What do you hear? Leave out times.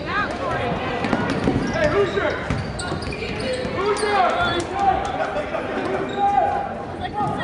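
A basketball being dribbled and bouncing on a hardwood gym floor during live play, with many voices of players and spectators echoing through the gym.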